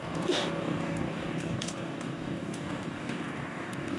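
A single sharp knock about half a second in, fitting a blade chopping into a thorny branch, then a wood fire crackling with scattered faint pops over a steady low hum.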